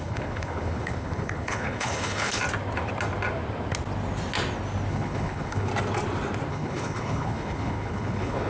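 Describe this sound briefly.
Light plastic clicks and taps of a Canon Powershot G12 compact camera's back cover being handled and pressed into place.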